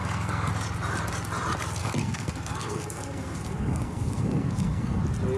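Hoofbeats of a horse cantering on an arena's sand footing, with a single sharp knock a little under two seconds in.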